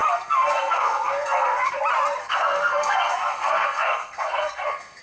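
A pack of beagles baying on a wild boar in a chorus of overlapping high yelps and bays, the hounds giving voice as they work the boar. The calling thins out and fades near the end.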